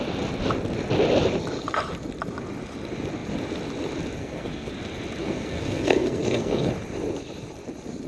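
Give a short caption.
Snowboard sliding and turning through snow: a rushing hiss that swells and fades with each turn, with wind buffeting the microphone.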